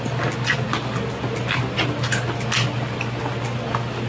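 A person chewing a mouthful of rice and grilled meat with a few short wet mouth clicks and smacks, the loudest a little under three seconds in, over a steady low hum.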